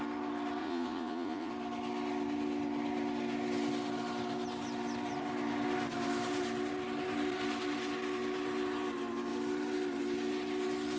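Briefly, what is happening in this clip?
Steam locomotive's whistle blown in one long, steady chord of several tones, with steam hissing beneath it as the engine runs past.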